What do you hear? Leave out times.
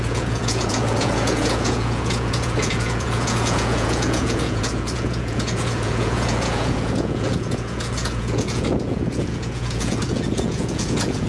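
Tourist mini road train in motion, heard from aboard: a steady low engine drone with road noise and frequent small clicks and rattles from the open carriages.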